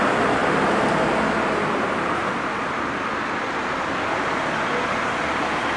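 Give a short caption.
Street traffic.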